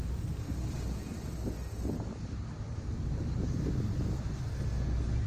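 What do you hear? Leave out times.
Steady low rumble of a sportfishing boat's engines running, mixed with water wash along the hull and wind buffeting the microphone.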